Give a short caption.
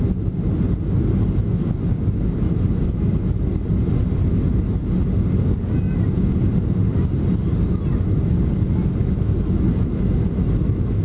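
Steady low drone of a Boeing 737-400's CFM56-3 turbofan engines and rushing airflow, heard inside the passenger cabin on descent.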